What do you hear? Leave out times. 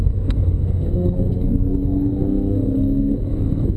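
Porsche 911 Carrera S flat-six engine heard from inside the cabin under hard track driving. Its pitch climbs under acceleration and drops at each gear change or lift, several times over, above a constant rumble of road and tyre noise.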